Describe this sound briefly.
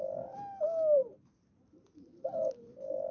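Dove cooing close by, a repeated two-part coo: a short note.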